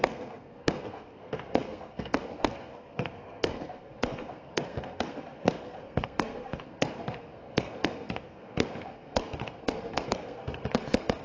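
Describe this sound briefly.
Firework King Warrior 100-shot barrage cake firing.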